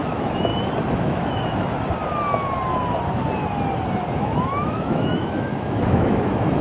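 Vehicle siren wailing slowly: its pitch falls over several seconds, then rises again about three and a half seconds in. A steady rumble of traffic noise sits beneath it.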